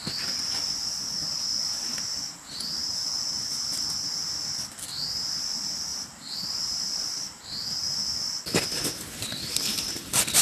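An insect calls over and over in long high notes. Each note slides up at the start, then holds steady for a second or two before a short break. Near the end come sharp crisp snaps and rustles as a bunch of chive stalks is cut with a knife.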